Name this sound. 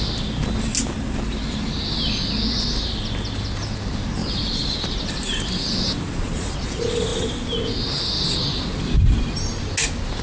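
bird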